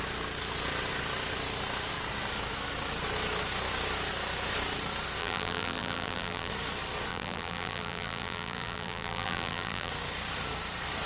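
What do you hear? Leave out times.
ATV (quad bike) engine running steadily on a dirt trail, heard from on board the rider's own machine.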